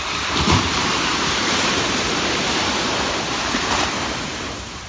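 Small ocean waves breaking and washing up the sand: a steady hiss of surf that swells just after the start and eases near the end.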